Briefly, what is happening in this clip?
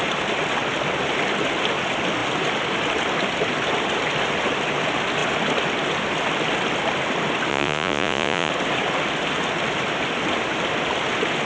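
Shallow mountain river running over boulders and rock ledges: a steady rush of water with small splashes.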